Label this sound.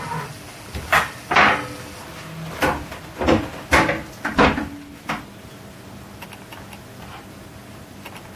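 kitchen utensils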